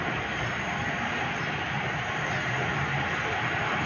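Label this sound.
wind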